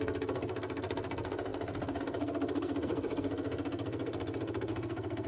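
Electric 12-volt fuel pump running with a rapid, steady ticking, pumping fuel to the carburetor bowl.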